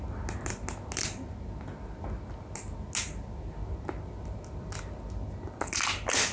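Small plastic milk bottle being opened by hand: scattered clicks and scratches from fingers picking at the plastic cap and seal, with a pair of sharper, louder cracks near the end.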